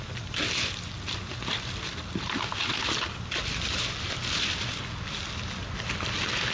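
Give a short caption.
Plastic bags and cellophane-wrapped gift packaging crinkling and rustling as hands rummage through them, in irregular bursts with short pauses between.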